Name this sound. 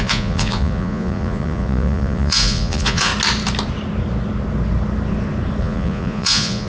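rifle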